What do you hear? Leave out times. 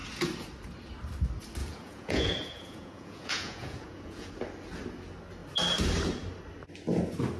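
A door being opened.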